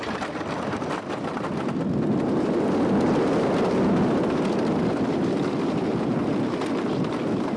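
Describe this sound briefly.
Wooden roller coaster train climbing the lift hill, its lift chain and anti-rollback ratchet clattering in rapid clicks.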